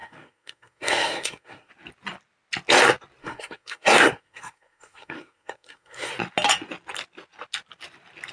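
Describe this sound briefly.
Close-miked chewing and crunching of food, in irregular bursts of short crackly bites.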